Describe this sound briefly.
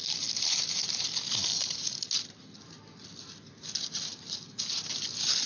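Dry fallen leaves crackling and rustling as a hand pushes through them close to the microphone.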